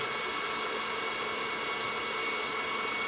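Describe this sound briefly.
KitchenAid stand mixer running at a steady speed, its beater turning through cake batter in a stainless steel bowl: an even motor whine with a thin high tone held throughout.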